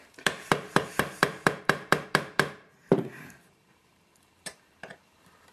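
Rapid knocks on a screwdriver set in a seized slotted screw, about five a second for two seconds, then one more knock and two faint ones. This is the kind of tapping used to break a screw loose that is locked by dirt.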